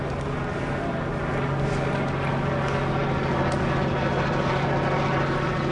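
A steady engine drone with a constant low hum, growing a little louder about one and a half seconds in.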